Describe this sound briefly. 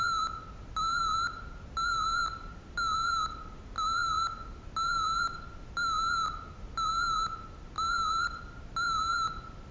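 Old, broken fire alarm beeping.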